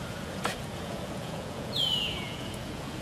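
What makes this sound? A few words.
animal call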